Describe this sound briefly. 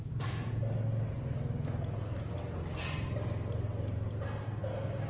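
Small electromagnetic relay clicking on and off about a dozen times in short sharp clicks as the light sensor is shaded, switching the lamp. A steady low hum runs underneath.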